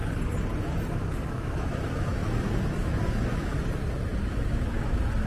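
Busy street ambience: a steady low rumble of traffic and engines.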